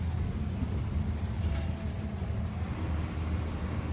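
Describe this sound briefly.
Bus engine and road noise heard inside the passenger cabin: a steady low rumble.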